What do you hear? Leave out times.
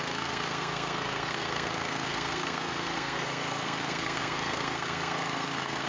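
A steady engine drone running at an even speed, with no change in pitch or loudness.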